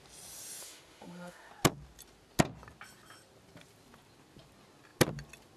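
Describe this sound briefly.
Heavy cleaver chopping through a snake's body into a round wooden chopping block.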